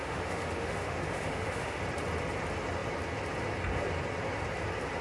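A steady low rumble, with one light tap about four seconds in.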